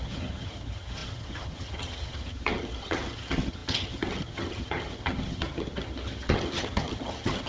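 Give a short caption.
Footsteps and knocks of someone walking down a stairwell and out through a glass entrance door, over a constant low rumble.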